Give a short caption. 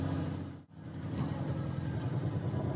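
Steady low engine-like hum, broken by two brief dropouts.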